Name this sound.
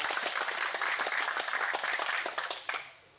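applause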